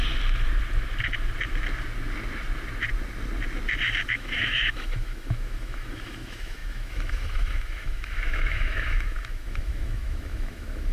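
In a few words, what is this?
snowboard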